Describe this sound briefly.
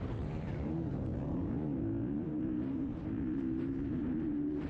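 Motocross bike engine heard from on the bike while racing.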